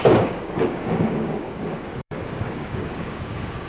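A thunderclap crashes and rumbles through roughly the first second and a half, then gives way to a steady hiss of rain. The audio drops out for an instant a little after two seconds.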